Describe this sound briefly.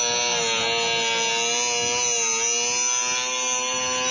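An electric power tool's motor running with a steady whine.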